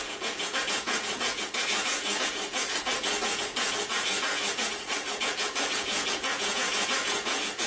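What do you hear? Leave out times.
Leatherman Blast multi-tool's folding saw blade cutting through a small piece of scrap wood in quick back-and-forth strokes.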